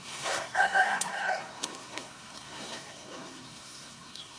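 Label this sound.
rooster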